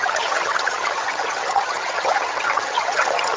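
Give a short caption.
Running water babbling and trickling steadily, like a small stream.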